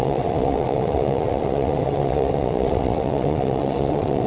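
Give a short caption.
Cabin noise of a Korail Mugunghwa-ho RDC diesel railcar running between stations: a steady low drone of engine and wheels on the track.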